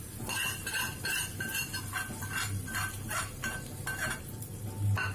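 Steel spoon scraping and clinking against a small stainless-steel tempering pan, emptying its oily tempering into a bowl of chutney: a run of short metal scrapes about two to three a second, with a faint ring from the pan.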